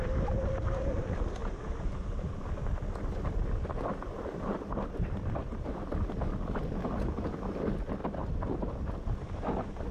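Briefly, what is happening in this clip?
Wind rushing over the microphone of a camera on a mountain bike riding down a rocky trail, with a steady rumble and frequent small knocks and rattles from the bike going over the stones.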